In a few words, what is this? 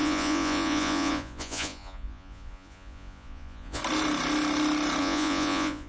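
sewing machine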